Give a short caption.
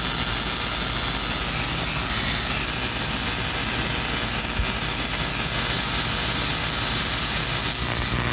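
High-voltage collector discharging through a gas discharge tube, giving a steady, high hiss of rapid repeated sparking.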